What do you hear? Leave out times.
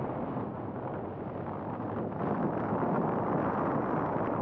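Wind rushing over the microphone of a motorcycle on the move, with the BMW R1200R's engine running underneath.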